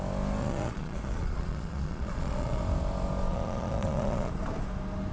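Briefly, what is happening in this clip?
Bajaj Pulsar RS 200's single-cylinder engine and exhaust under hard riding. The revs climb and drop back again and again as it shifts through the gears.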